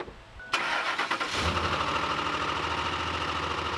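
A 2005 Ford F-150's 5.4-litre Triton V8 starting: the engine catches suddenly under a second in, with a rapid rattling knock for about the first second, then settles into a steady idle. The owner puts the loud start-up knocking down to a dry start, with no oil yet on the internals after the truck has sat.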